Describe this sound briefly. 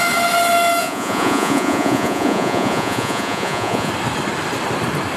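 ChS4 electric locomotive and its train of passenger coaches passing, with a steady rolling noise of wheels on the rails.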